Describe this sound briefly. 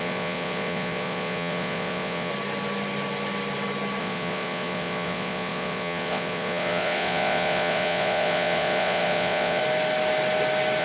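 Vorwerk VK135 vacuum cleaner motor running steadily on its low setting while drawing air through an anemometer at its intake.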